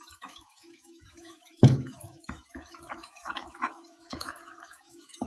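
A spoon stirring wet ground green gram and egg into a batter in a bowl while water is poured in: squelching and dripping, with a run of sharp knocks of the spoon against the bowl, the loudest about one and a half seconds in.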